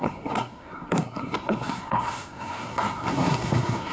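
Small plastic slime containers and slime being handled: a string of short, light clicks and taps at uneven intervals.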